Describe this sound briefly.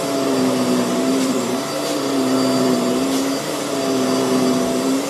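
Hoover WindTunnel Air Lift upright vacuum cleaner running on carpet while pushed back and forth: a steady motor whine.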